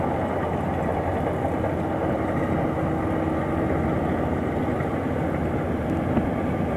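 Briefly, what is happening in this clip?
Kubota DC-35 combine harvester running steadily as it cuts and threshes standing rice, its diesel engine working under load.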